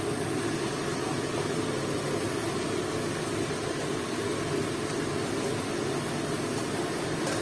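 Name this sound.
frying pan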